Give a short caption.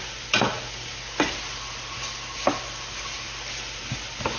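A spatula stirring cubed Spam into potato cubes in a square nonstick frying pan.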